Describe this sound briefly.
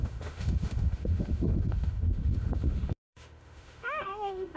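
Boots thudding and crunching in packed snow while climbing a snow pile, over a heavy low rumble. After a short break, a child's voice hums a few sliding 'mm' notes.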